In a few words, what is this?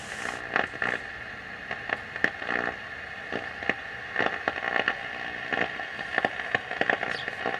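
television speaker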